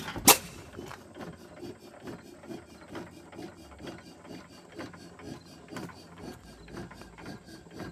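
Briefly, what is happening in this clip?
6 hp Associated hit-and-miss engine running, its valve and governor gear clattering in a steady run of clicks.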